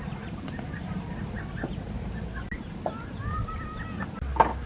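Poultry calling in many short repeated calls, with one longer arched call a little past the middle. A sharp knock near the end is the loudest sound.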